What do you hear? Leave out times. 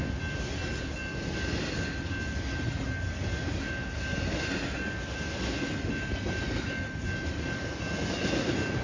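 Double-stack intermodal freight train's well cars rolling past.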